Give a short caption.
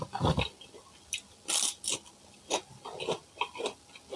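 Kerupuk cracker bitten and chewed, crunching.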